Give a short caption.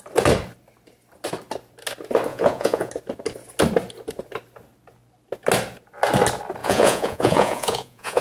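Plastic casing and inner housing of a Nespresso Vertuo Next coffee machine being handled and taken apart by hand: irregular clicks, knocks and short scrapes of plastic parts, with a few louder knocks.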